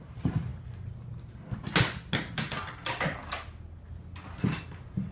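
Pencil clattering on a hardwood floor: a quick run of sharp clicks and taps about one and a half seconds in, the first the loudest, then a single tap nearly four and a half seconds in.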